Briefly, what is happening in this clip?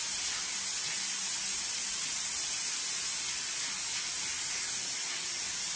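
Water spraying steadily from a hand-held sink spray nozzle onto a gum-oil print, washing off the excess oil ink of the first layer.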